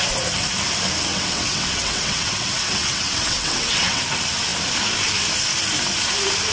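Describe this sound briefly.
Boneless chicken strips sizzling steadily as they fry in oil in a nonstick wok, with a few light scrapes of a slotted spoon stirring them.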